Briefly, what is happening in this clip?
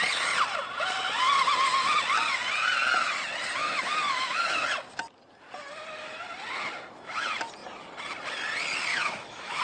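Traxxas Summit RC truck's electric motor and geared drivetrain whining in spurts as it crawls, the pitch rising and falling with the throttle, with brief pauses between.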